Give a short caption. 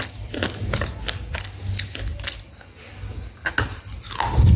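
A person biting and chewing a dry slab of black shale stone close to the microphone: irregular sharp crunches as pieces break off and are ground between the teeth.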